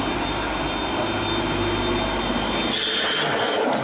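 Stainless-steel colloid mill running: a steady motor hum with a thin high whine. About three seconds in, water starts pouring into its steel hopper, adding a splashing hiss.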